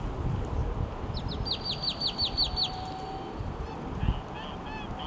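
Domestic geese calling with short honks toward the end. About one and a half seconds in, a small songbird sings a quick run of about eight falling notes, all over a steady low rumble.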